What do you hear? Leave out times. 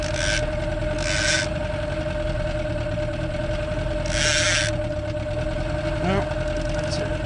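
Small Mariner outboard motor idling with a steady hum.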